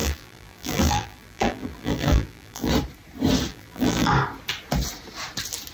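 Knife scraping fat and flesh off a beaver hide stretched over a wooden fleshing beam, in about ten short, uneven strokes, the loudest about four seconds in.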